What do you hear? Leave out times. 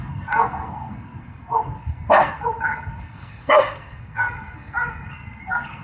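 Dog barking.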